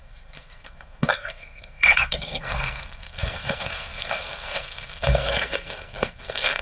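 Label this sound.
plastic bag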